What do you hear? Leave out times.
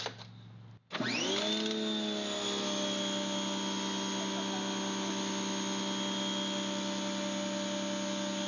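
A few handling clicks.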